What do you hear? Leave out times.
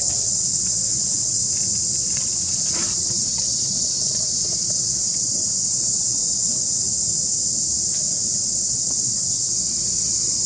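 Loud, steady, high-pitched drone of a daytime insect chorus.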